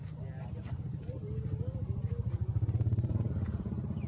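Steady low engine rumble, swelling to its loudest about three seconds in and then easing slightly. A faint wavering voice sounds over it in the middle.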